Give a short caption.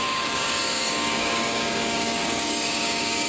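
CNC router spindle running and milling wood panel into rings: a steady machine whine of several tones over cutting noise, the tones shifting a little a few times as the cut moves.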